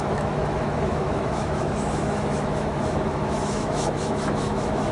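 Steady drone of a ship's engine-room machinery, with rubbing and scraping from cleaning out the inside of an oily water separator's first-stage chamber, a run of quick scraping strokes in its second half.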